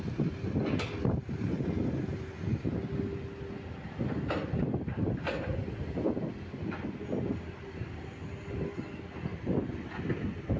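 Light diesel dump truck loaded with soil pulling away and driving along a rough dirt haul road: a loud, uneven engine rumble, with a few sharp clanks from the body as it rolls.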